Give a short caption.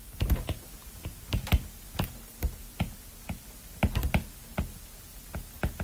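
Stylus tip tapping and clicking on a tablet's glass screen during handwriting.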